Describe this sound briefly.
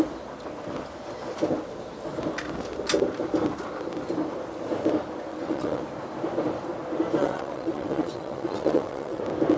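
Running noise inside a Sapsan high-speed train carriage at speed: a steady rumble with uneven swells.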